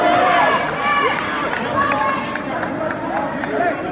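Many overlapping voices of onlookers at a jiu-jitsu match, talking and calling out at once so that no single voice stands out.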